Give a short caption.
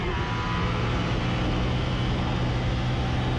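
Yamaha FZ6's inline-four engine running hard at high, steady revs under heavy wind noise, heard from on board at speed.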